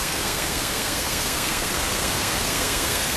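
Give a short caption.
Pink noise from a software tone generator.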